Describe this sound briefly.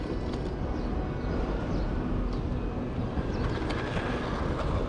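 Steady rumble of a bike-share bicycle being ridden along city streets, picked up by a GoPro mounted on it: wind on the microphone and tyre noise, with street traffic around.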